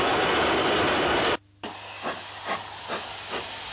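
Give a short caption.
A loud steady rushing noise.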